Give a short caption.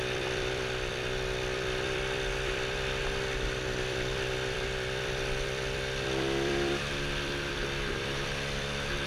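110cc quad's single-cylinder engine running under way.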